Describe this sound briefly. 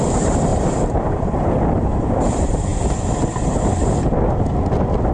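Steady, loud wind rumble buffeting the microphone.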